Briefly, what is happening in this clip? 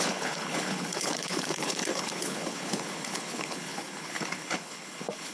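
Mountain bike tyres rolling fast over leaf litter and dirt, a steady rumble with frequent sharp clicks and rattles from the bike over the rough surface.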